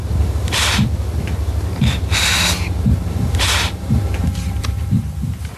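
Film soundtrack effect: a low throbbing drone with a heartbeat-like pulse about once a second, with a man's heavy breaths between the beats. It cuts off abruptly near the end.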